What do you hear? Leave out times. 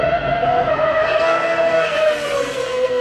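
Racing car engine running hard on the circuit, heard from the grandstand.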